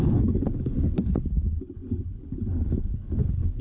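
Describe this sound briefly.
A wooden book plough (ploughing press) pushed back and forth along a clamped book block, its blade shaving strips off the edge of coarse handmade paper.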